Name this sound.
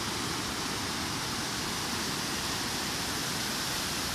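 flowing water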